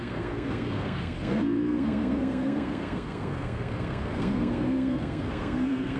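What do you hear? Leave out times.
Motocross bike engine revving hard and easing off again and again as it is ridden around a dirt track.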